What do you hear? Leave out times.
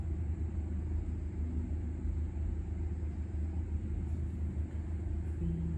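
Steady low background rumble, even in level throughout.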